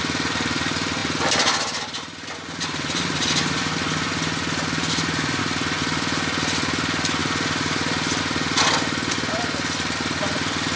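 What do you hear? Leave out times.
Coconut shell peeling machine running, its spinning toothed cutter grinding the shell off a coconut held against it: a steady, loud grinding over the machine's drive hum.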